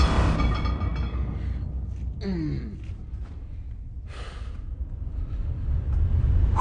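A lifter's forced breath and a grunt that falls in pitch, as he strains through a barbell curl, over a low steady rumble. Near the end a hiss with a steady tone comes in.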